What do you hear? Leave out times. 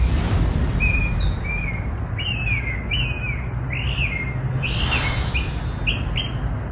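Woodland ambience fading in: a songbird chirping in short repeated phrases over a steady high insect hiss and a low wind rumble.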